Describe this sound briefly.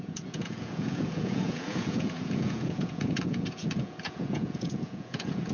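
Irregular metallic clicks and clinks of hand tools against scooter parts, over a steady low hum.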